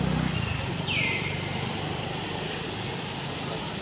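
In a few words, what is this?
animal call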